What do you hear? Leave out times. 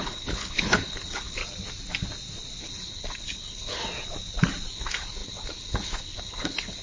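Close-miked eating sounds: chewing, lip smacks and fingers mixing and squishing rice on a plate, many short sharp clicks at irregular intervals. Behind them, a steady high chirring of crickets.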